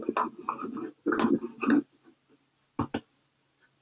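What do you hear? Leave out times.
A few soft muffled noises.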